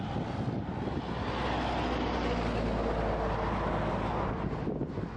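A car passing along an asphalt highway: its tyre and engine noise swells about half a second in, holds, then fades near the end. Wind buffets the microphone throughout.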